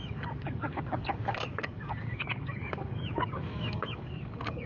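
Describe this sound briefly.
A flock of hens clucking while they feed.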